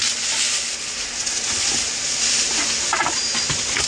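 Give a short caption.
Bubble wrap and a cardboard box crinkling and rustling as a new car heater control panel is unwrapped and handled, with scattered sharp crackles and plastic clicks.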